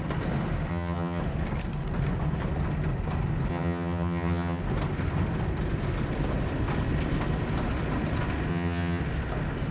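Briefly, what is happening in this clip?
Engine drone and road noise heard inside the cab of an old utility vehicle being driven, steady throughout, with many small rattles and knocks from the bodywork.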